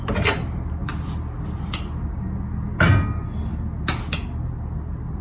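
Spoon and kitchen dishes clinking and knocking as dry ingredients for a pastry cream are measured and added, a handful of separate sharp clinks, the loudest about three seconds in.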